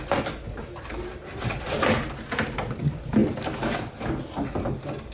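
Cardboard packaging being handled as a box is unpacked: scraping, rustling and knocks of cardboard and paper inserts, with two louder knocks about two and three seconds in.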